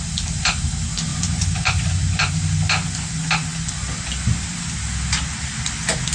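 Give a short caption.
Sparse, irregular metallic clicks and taps of hands and tools working on a Harley-Davidson motorcycle, over a low steady hum.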